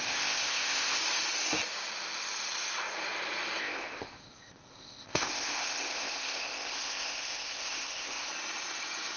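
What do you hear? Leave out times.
Magnum CUT-120 plasma cutter with a P-141 machine torch cutting steel plate: the arc starts abruptly with a steady hiss.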